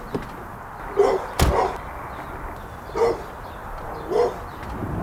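A dog barking, single barks a second or two apart, with one sharp slam about one and a half seconds in.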